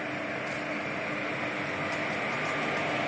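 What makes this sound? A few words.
train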